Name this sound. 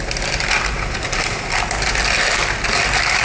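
handling noise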